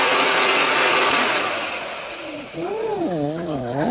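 A loud rushing blast of noise that drops about a second in and fades away, then a man's voice making drawn-out, wordless sounds that glide up and down in pitch near the end.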